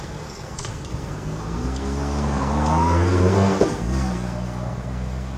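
Diesel shunting locomotive's engine revving up as it moves off, its pitch climbing for about two seconds, then throttled back suddenly about three and a half seconds in to a steady lower run.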